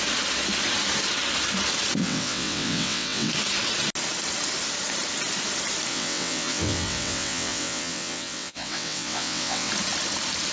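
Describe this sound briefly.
Minced onion frying in hot oil in a large aluminium pot.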